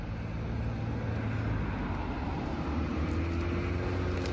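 Road traffic: a car driving past on the road with a low steady rumble that grows louder toward the end. A few faint crinkles from a paper sandwich wrapper being opened.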